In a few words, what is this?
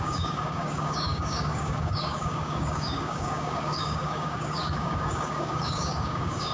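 bird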